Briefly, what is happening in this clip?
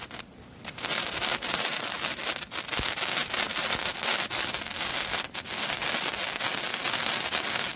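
An Abi's Color 15 cm colour sparkler burning.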